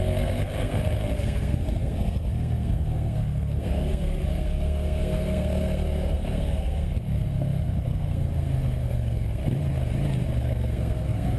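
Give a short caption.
Motorcycle engine heard from on board, its revs rising and falling again and again as it accelerates and slows through a run of bends.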